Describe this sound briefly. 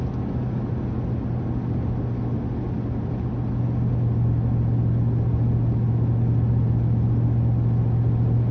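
Chevrolet Avalanche Z71's V8 engine and road noise heard from inside the cab while driving.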